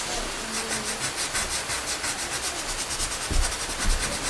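Pencil drawing on paper: faint scratching strokes, with a few soft low bumps in the second half.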